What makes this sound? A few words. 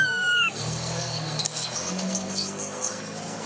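monkey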